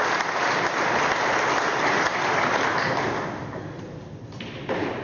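Audience applauding, the clapping dying away after about three and a half seconds. Near the end there is a single sharp click of a cue striking a snooker ball.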